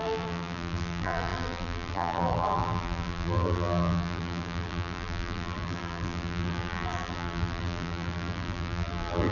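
A boy's voice saying letters one at a time with pauses between, spelling out the word "shampoo", over a steady low room hum.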